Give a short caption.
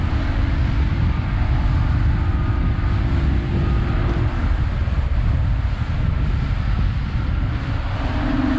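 Boat engine running hard at speed, a steady droning note over wind buffeting and water rushing past as the hull runs through rough chop.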